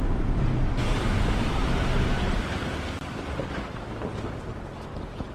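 Rushing creek water and wind on the microphone, with a Ford Ranger 4WD's engine rumbling low as it drives through and out of a deep creek crossing. The engine rumble drops away about two and a half seconds in, leaving the water and wind.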